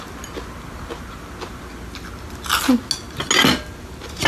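Plates and bowls clinking and knocking a few times on a dining table as food is handled, in three short clusters over the last two seconds, the loudest about three and a half seconds in.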